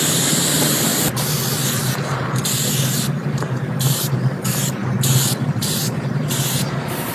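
Spray paint hissing, steady at first, then from about one and a half seconds in let off in short bursts with brief gaps, roughly one or two a second.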